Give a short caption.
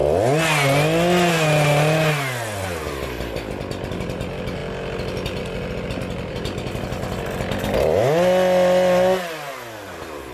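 Shindaiwa 55cc two-stroke professional chainsaw running steadily without cutting.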